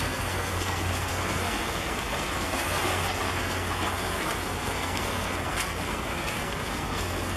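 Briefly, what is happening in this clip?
Wind buffeting the microphone over the wash of sea water, with a low steady rumble underneath and a few brief stronger gusts.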